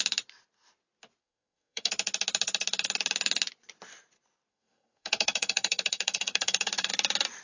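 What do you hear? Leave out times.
A hand rasp is scraped across the wooden gunstock.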